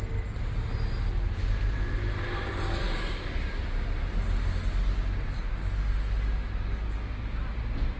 Hankou Road, Shanghai - In the corner of the road
In the corner of the road, The crowd, Bicycle brake sound, Traffic Sound, Binaural recording, Zoom H6+ Soundman OKM II
Shanghai, China, 25 November 2013